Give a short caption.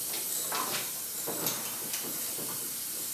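Steady hiss of compressed air escaping from a leaky air valve, with a few light clicks and knocks over it.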